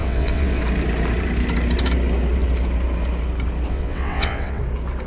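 Steady low rumble with a few light, sharp metallic clicks from hand tools working at a car's rear brake caliper bolt.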